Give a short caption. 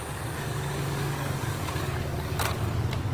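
Toy concrete mixer truck moving across a tile floor, a steady noise with a low hum that swells and fades a few times.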